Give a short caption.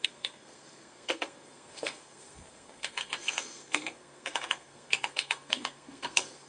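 Keystrokes on a Tandy TRS-80 Model 100's keyboard: sharp key clicks typed in short runs with pauses between, over a faint steady low hum.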